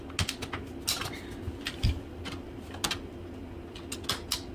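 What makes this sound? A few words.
hula hoop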